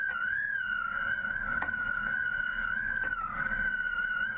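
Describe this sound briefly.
A steady high whistle that wavers slightly in pitch, over a low rush of wind noise: wind singing on the taut line that carries the camera above the kite-foiling rider.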